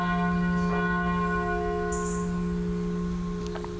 St.Lubentius, Dietkirchen - church bells
evening church bells of St.Lubentius basilica
(Sony PCM D50, DPA4060)